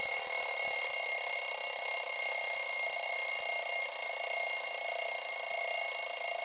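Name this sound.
ticking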